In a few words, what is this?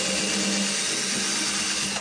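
electric drill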